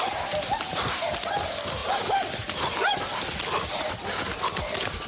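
A dog barking in quick, short, high yelps, several a second, over a run of thuds and footfalls.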